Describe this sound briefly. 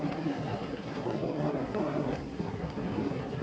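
Wind buffeting the microphone of a mountain bike rider's camera, with bike tyres rumbling over a dirt singletrack.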